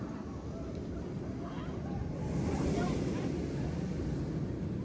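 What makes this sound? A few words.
roller coaster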